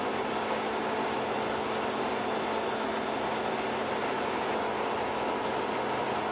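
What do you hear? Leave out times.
Steady tyre-on-road and engine noise heard from inside a car cruising on an expressway, sped up to double speed. It runs evenly, with a few constant whining tones over the rush.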